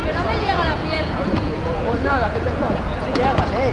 Soundscapes > Urban
071 PEDROINESBRIDGE TOURISTS WATER-PLAY 1
play, tourists, water, talking